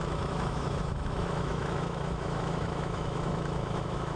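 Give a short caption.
A small motorcycle's engine running steadily at cruising speed, with road and wind noise.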